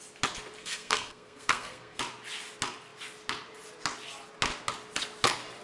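A Wilson basketball dribbled on a concrete sidewalk, bouncing steadily about twice a second.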